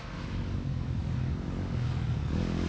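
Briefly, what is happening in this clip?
Dirt bike engines: one bike revving and shifting as it passes close.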